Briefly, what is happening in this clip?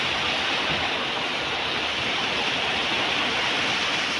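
Heavy rain falling in a steady downpour, an even unbroken wash of noise.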